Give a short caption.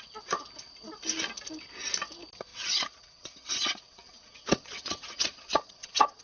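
Insects droning steadily in two high pitches, over a series of sharp knocks.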